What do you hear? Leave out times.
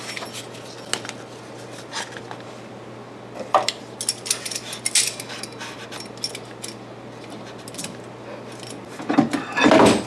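Scattered metallic clinks and rattles of hands and parts being handled in a car's engine bay, over a steady low hum.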